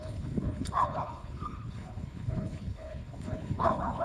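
A dog barking and yipping, with two louder barks about a second in and near the end, over the low rumble of footsteps and the phone being handled while walking.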